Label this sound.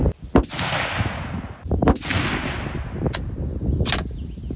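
rifle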